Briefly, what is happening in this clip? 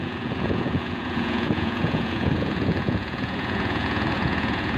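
Portable rice thresher running steadily, its small engine and spinning drum making a loud hum whose pitch wavers a little.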